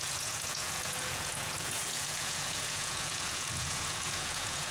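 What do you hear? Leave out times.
Snake gourd rings coated in gram-flour batter and rusk crumbs sizzling as they deep-fry in hot oil.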